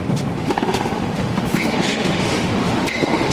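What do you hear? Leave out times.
Tennis rally on a hard court.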